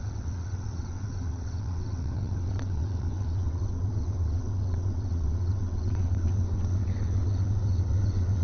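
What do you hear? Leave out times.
Diesel locomotives of an approaching freight train, a low steady rumble in the distance that slowly grows louder. Crickets chirp faintly over it.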